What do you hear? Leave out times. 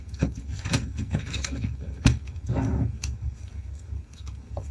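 Irregular small clicks, taps and rattles from handling a partly disassembled Nikon D90 DSLR body, its plastic and metal parts knocking as it is turned and worked on by hand. Under them a faint low hum comes and goes.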